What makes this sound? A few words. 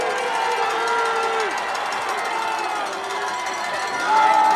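crowd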